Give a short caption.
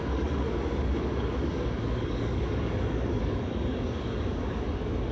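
Steady low rumble with a fainter hiss above it, the ambient noise of an underground subway station platform, with no train passing.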